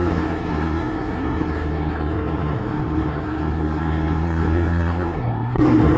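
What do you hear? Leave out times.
A 125 cc single-cylinder motorcycle engine running steadily at low revs.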